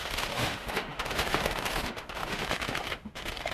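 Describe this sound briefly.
Heavy-duty aluminium foil crinkling and crackling as it is pushed and pressed by hand into a wire-mesh sieve, with a couple of brief pauses.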